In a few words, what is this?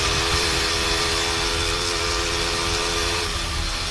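motorcycle engine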